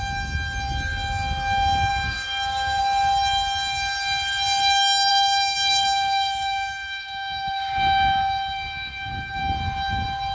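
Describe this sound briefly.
Federal Signal 2001-130 rotating electromechanical outdoor warning siren sounding a steady single tone for a tornado warning, growing louder and fainter as its horn turns toward and away, with a low rumble underneath.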